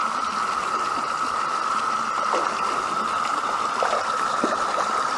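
Shallow woodland stream running over rocks: a steady rush of water.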